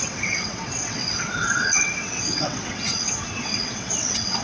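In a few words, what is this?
insect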